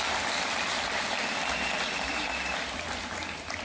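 Audience applauding: a dense, steady clatter of many hands clapping that dies down near the end.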